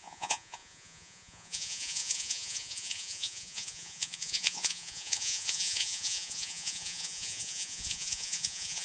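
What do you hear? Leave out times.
Sausage slices frying in oil in a steel frying pan.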